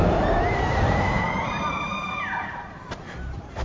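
A boy's long, held scream, rising slightly in pitch and fading away by about three seconds in as he is flung high into the air. It opens over a rush of noise.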